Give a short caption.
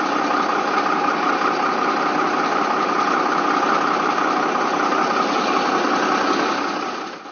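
A truck engine running steadily, changing character abruptly several times, as the engine recording is cut between segments; it is an engine sound laid over footage of unpowered toy trucks.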